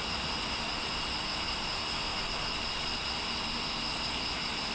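Night insects chirring steadily, with high, evenly pulsing trills over a constant background hiss.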